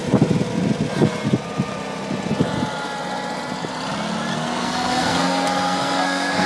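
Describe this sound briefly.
Four-cylinder Datsun A12 engine of a mini Cat Challenger tracked tractor running steadily.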